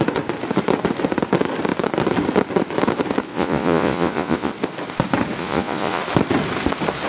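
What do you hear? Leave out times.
Fireworks launching and bursting in rapid succession: a dense, near-continuous volley of sharp bangs and crackles that breaks out suddenly and keeps going.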